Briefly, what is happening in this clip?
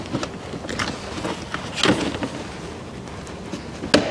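Hard plastic clicks, knocks and rustling as an Opel Astra GTC's dashboard end trim panel is worked and snapped into place. The clicks are scattered and irregular.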